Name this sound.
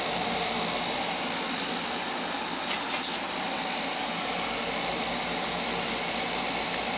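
fan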